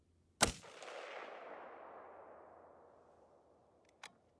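A single rifle shot from a Ruger M77 bolt-action in 280 Remington, with a long rolling echo that fades over about three seconds. Near the end comes a short click as the bolt is lifted.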